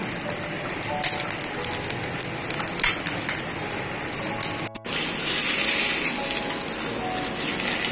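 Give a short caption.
Egg frying in oil in a small frying pan.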